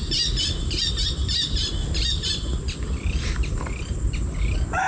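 Small bird calling in an even series of short, high chirps, about three a second, which give way to scattered quick falling chirps. A louder pitched call starts near the end.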